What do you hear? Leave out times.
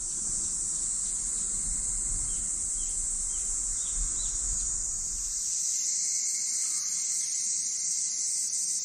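Cicadas droning in a dense, steady, high-pitched chorus from the surrounding trees.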